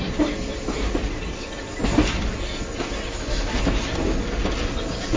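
JR 123 series electric railcar running along the line, a steady rumble with its wheels clacking over rail joints several times.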